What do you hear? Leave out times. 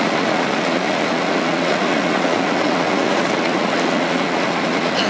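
Steady rushing cabin noise of a Boeing 767-300 airliner, airflow and jet engines heard from a window seat over the wing, on approach with the flaps extended.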